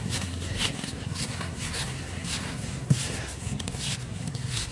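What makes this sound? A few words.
digging tool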